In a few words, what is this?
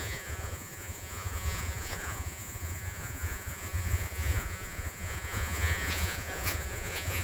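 wind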